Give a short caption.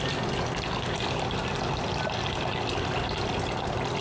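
Marinade pouring from a steel bowl through a mesh strainer onto raw pork ribs in a plastic tub: a faint, steady trickle and splash of liquid.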